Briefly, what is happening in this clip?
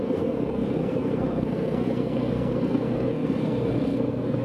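The humming bow (guangan) of a Balinese kite droning on one steady pitch in strong wind, with a rush of wind over it.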